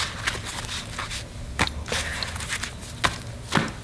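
Tarot cards being handled and set down on a cloth-covered mat: a few light taps, then two sharper taps about half a second apart near the end.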